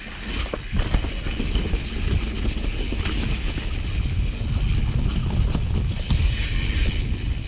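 Vitus Mythique mountain bike ridden over rough trail: a steady low rumble of tyres and frame, with frequent knocks and rattles over roots and rocks, and wind buffeting the microphone.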